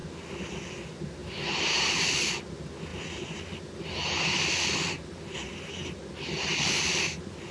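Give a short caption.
Sleeping orange-and-white cat snoring faintly.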